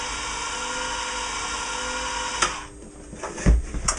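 Homemade antenna rotator's small electric motor, taken from a converted hand drill, running steadily through its gear drive with a whine, then cutting off with a click about two-thirds of the way in. A soft knock of handling follows near the end.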